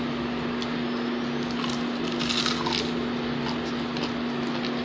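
Close-up eating sounds of a person chewing a fried bean-sprout (togue) roll, with a short run of crunching and clicks about two seconds in. A steady low hum runs underneath.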